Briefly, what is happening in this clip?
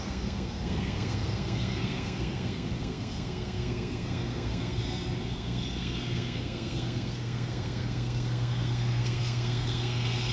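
Farm tractor's diesel engine running hard at a steady pitch under heavy load as it pulls a tractor-pull sled, growing louder as it approaches.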